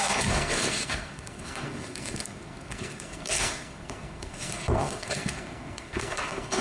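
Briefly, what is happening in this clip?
Handling noises of hands working sugarpaste figure legs standing in a cake dummy: scattered soft rustles and a few short sharp clicks.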